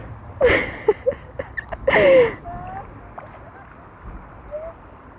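Short exclamations and gasps from women wading barefoot through cold river water, the loudest about two seconds in. A faint steady hiss of flowing water runs underneath.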